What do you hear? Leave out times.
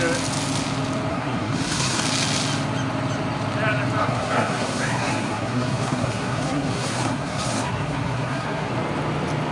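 Heavy equipment's diesel engine running steadily.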